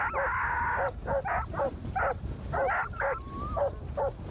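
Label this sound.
dog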